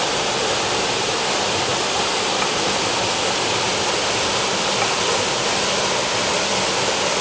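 Waterfall pouring into a rock pool: a steady, even rushing of falling water.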